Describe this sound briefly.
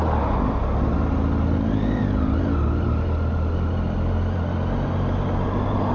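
2013 Triumph Tiger 800's three-cylinder engine running under way at town speed.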